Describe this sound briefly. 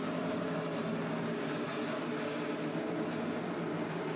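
Steady mechanical drone of a running motor: a constant hum with a few low tones over a rushing noise, unchanging in level.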